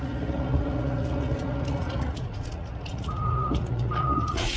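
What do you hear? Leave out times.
Hyundai wheel loader working a gravel pile.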